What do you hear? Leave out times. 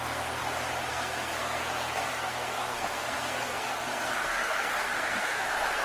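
A steady, even rushing of water.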